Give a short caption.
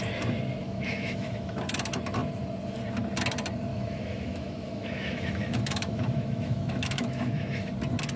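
Hand ratchet and socket on a rusted brake caliper bolt, clicking in short irregular runs as the handle is worked back and forth, over a steady low hum.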